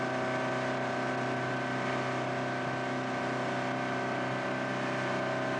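Tow boat's engine running at a steady towing speed: a constant drone with no change in pitch, over a rush of wind and water from the wake.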